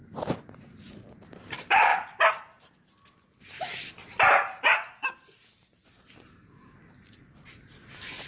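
Rottweiler puppy barking in short bursts: two loud barks about one and a half seconds in and two more around four and a half seconds in, with softer yips between.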